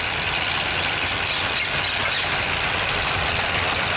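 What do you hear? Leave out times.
Steam donkey engine working a log onto a truck: a steady hiss of steam.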